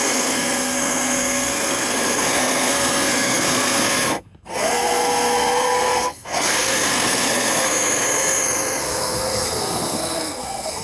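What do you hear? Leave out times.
Whine of an RC crawler truck's electric motor and geartrain pushing through deep snow.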